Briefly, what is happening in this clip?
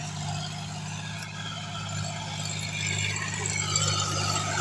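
John Deere tractor's diesel engine running under load as it pulls a disc harrow through field soil. The sound grows steadily louder as the tractor comes closer.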